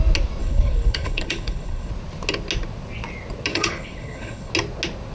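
Open-end wrench clicking on the hex of a new rear brake light switch as it is tightened into the brake line fitting: irregular light metallic clicks, some in quick pairs.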